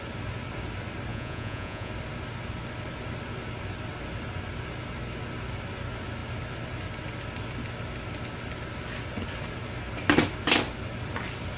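Steady low room hum, broken near the end by two sharp knocks about half a second apart as a ruler and pen are set down on a hardwood floor.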